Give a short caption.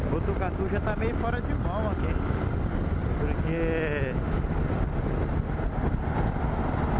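Yamaha XT 660Z Ténéré's single-cylinder engine running at a steady highway cruise, with wind rushing over the microphone.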